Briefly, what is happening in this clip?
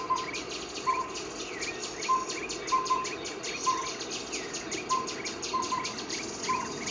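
Tropical forest ambience: a steady high insect buzz under repeated short bird calls, including mellow whistled notes in twos and threes and quick chirps from background forest birds such as the collared owlet.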